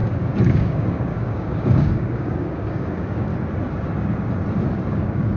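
Steady low road and engine rumble of a car at highway speed, heard from inside the cabin, with two short thumps about half a second and two seconds in.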